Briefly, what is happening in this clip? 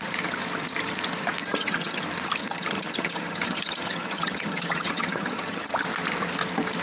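Rain falling and dripping on wet wood and plants, heard as many sharp separate drops over a steady patter.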